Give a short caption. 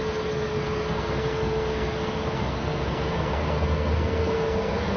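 Heavy tow trucks driving past in a slow convoy, their diesel engines rumbling.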